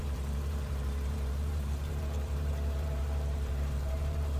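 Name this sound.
combine harvester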